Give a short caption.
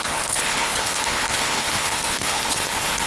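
Small Phillips screwdriver turning long screws through a Blade 400 RC helicopter's tail fin into the tail case: faint, scattered clicks and ticks of the screwdriver, screws and parts being handled.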